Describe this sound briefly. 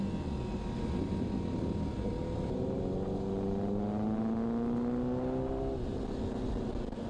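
Motorcycle engine heard from the rider's seat while riding.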